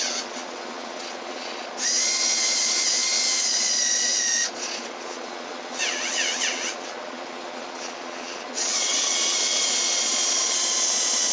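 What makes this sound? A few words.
electric motor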